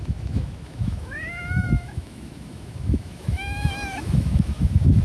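Orange tabby cat meowing twice, two short arching calls about two seconds apart, over low rumbling thumps.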